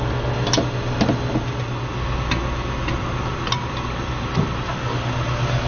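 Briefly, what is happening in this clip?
Scattered metal clinks and knocks as a replacement refrigeration compressor's mounting feet are set onto their bolts, over a steady low machinery hum.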